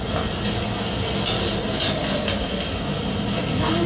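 Steady low room noise in a classroom, with a few faint, brief rustles about one and a half, two and two and a half seconds in.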